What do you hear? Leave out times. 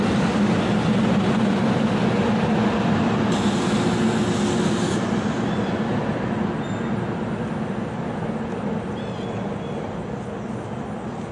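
SEPTA Silverliner IV electric multiple-unit train approaching and passing: a rumble of wheels on rail with a steady hum.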